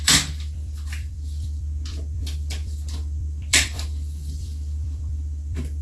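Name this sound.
mushroom cutting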